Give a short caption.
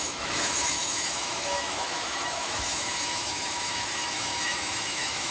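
Sawmill band saw cutting lengthwise through an old coconut-palm (glugu) log: a steady, dense sawing noise from the blade and mill machinery.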